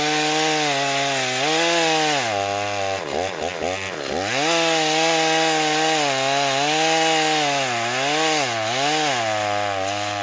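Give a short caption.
1987 Husqvarna 50 Special two-stroke chainsaw at full throttle, cutting into a tree trunk, its pitch wavering as the chain loads in the wood.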